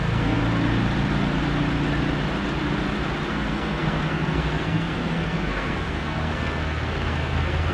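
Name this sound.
rain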